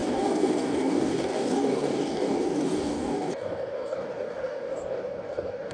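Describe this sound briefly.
Radio-controlled model tanks driving, a steady mechanical engine-like running noise from their motors and tracks.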